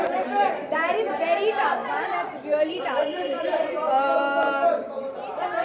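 Several people talking at once: overlapping chatter of voices with no single clear speaker.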